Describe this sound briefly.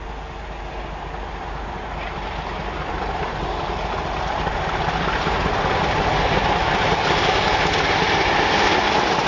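Two Class 50 diesel locomotives, each with an English Electric 16-cylinder engine, approaching and passing close with a Class 720 electric unit in tow.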